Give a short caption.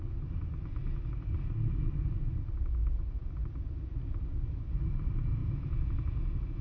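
Airflow buffeting the camera microphone during a paraglider flight: a steady low rumble that swells and eases, with a faint high steady whistle above it.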